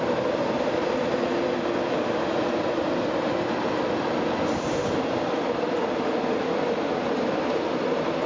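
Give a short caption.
InterCity 225 train, Mark 4 coaches hauled by a Class 91 electric locomotive, running slowly through the station: a steady rumble of wheels on rail with a humming drone.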